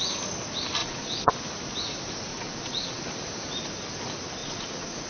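Outdoor garden ambience: a steady, high-pitched insect drone with a bird's short rising chirps repeating, growing sparser toward the end. A single sharp click about one and a half seconds in.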